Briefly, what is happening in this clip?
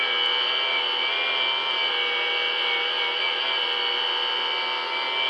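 Angle grinder with a buffing pad running steadily against an aluminium wheel rim, a continuous motor whine that dips slightly in pitch a couple of times.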